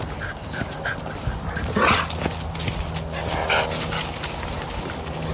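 An excited dog on a leash, passing another dog, calls out: one short, sharp yelp about two seconds in, then a softer, brief whimper near four seconds.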